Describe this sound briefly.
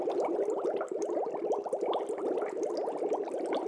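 Water bubbling steadily in a fish tank: a dense, muffled crackle of many small bubbles that does not let up.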